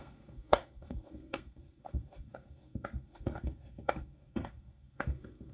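Small screwdriver driving a tiny screw into a plastic model part: faint, irregular clicks and scratches as the screw bites into the plastic.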